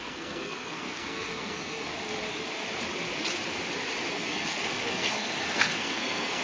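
A shallow rocky stream rushing over small rapids: a steady rush of water that slowly grows louder, with a few faint clicks.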